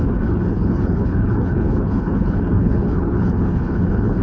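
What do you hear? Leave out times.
Robinson R22 helicopter's four-cylinder Lycoming piston engine and rotor running with a steady, unchanging drone.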